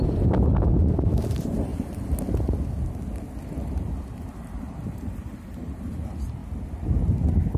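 Wind buffeting the microphone as a low rumble, loudest about half a second in and again near the end, with a few light clicks and rustles of grass being handled.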